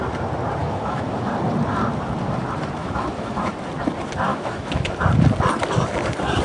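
Hoofbeats of a ridden horse, irregular and growing more distinct toward the end.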